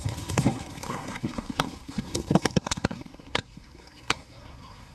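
Petrol glugging and splashing out of an upturned plastic bottle into a clear plastic tub. The glugging is loudest over the first three seconds, then eases to a quieter pour with a couple of sharp clicks.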